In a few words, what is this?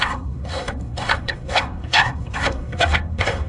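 ratchet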